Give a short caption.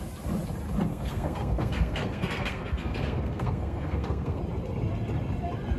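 Peckett 0-4-0 saddle-tank steam locomotive running past at close range, with knocks and clanks from its wheels and motion.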